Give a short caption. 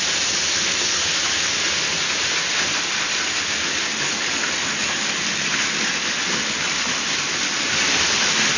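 Model train running on the track.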